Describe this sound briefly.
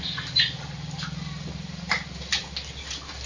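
Eating sounds of people eating rice by hand from steel plates: scattered short clicks and wet smacks.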